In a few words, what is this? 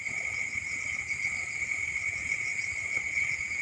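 insects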